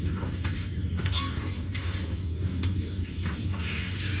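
Light, irregular metal clicks and taps of a hand tool against a radiator water pump's housing as it is reassembled, with one brief metallic ring about a second in, over a steady low hum.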